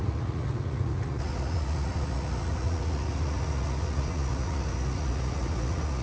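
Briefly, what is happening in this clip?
12-valve Cummins diesel in a 1970 Ford F250 running under the load of a towed trailer, heard from inside the cab as a loud, low drone. Its pitch shifts a few times as the truck drives on.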